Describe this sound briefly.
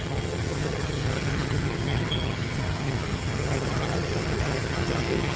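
Small electric RC off-road crawler trucks (MN99S and WPL C24) driving: motor and gearbox whine with tyres crackling over dry leaves and grass.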